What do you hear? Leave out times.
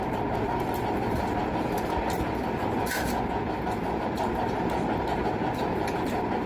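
Steady rumbling noise of a running electric fan blowing across the microphone, with a few light clicks of hands and food against steel plates.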